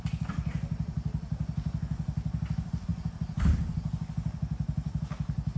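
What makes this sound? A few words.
vehicle engine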